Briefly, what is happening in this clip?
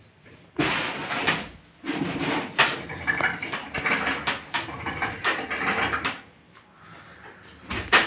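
Homemade rope-and-pulley back-exercise rig being worked: the rope and wooden bar creak and knock over and over as a hanging sack weight is pulled up and let down.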